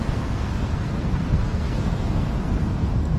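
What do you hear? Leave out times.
Ocean surf breaking and washing up a pebble beach, with wind rumbling on the microphone.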